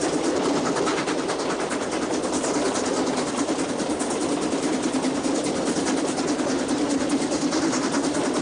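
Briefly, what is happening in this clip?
Steam train running at speed, its wheels clattering on the rails under a steady rush of noise.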